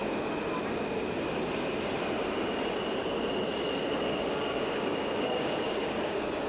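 New York City subway trains running through the station, a steady loud rumble with a thin high wheel squeal held over it.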